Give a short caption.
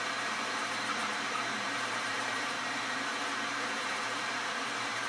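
Steady hiss with a faint low hum: the background noise of a small room. No distinct strokes stand out from it.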